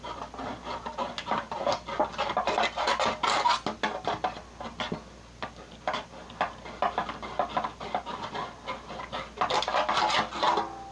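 Knife blade cutting slashes into the thin sheet-metal wall of a cookie tin: a run of irregular clicks and scrapes of metal, in two busy spells with a quieter stretch between.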